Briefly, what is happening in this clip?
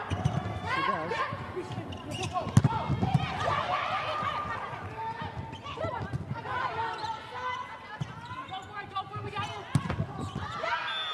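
Indoor volleyball rally: the ball struck sharply several times on the serve, passes and attacks.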